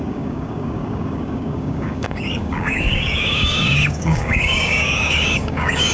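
An animal calling outside at night: a sharp click, then, from about two and a half seconds in, three long, high, wavering calls of about a second each.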